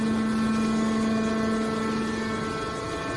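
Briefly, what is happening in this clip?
Hydraulic pump unit of a horizontal scrap metal baler running with a steady hum.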